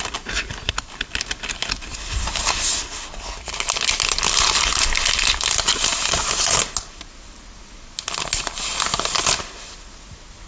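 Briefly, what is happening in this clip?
Paper packaging handled close up: honeycomb paper wrap and tissue paper crinkling, rustling and tearing in short irregular bursts with brief pauses.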